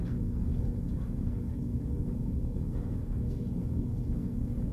Household Ambience Laundry Room Mic Under Floor 02
Household Ambience Laundry Room Mic Under Floor
Ambience, Household, Laundry, Mic, Room, Under